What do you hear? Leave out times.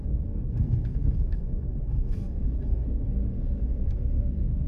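Haval Jolion driving uphill, heard from inside the cabin: a steady low rumble of engine and road noise, with a couple of faint ticks.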